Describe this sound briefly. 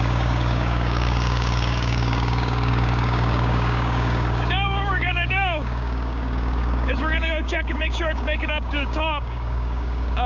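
Irrigation pump engine running steadily at an even speed just after starting, a deep constant hum.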